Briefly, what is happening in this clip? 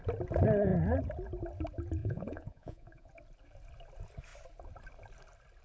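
Muffled underwater sound of water moving and gurgling around a camera held below the surface.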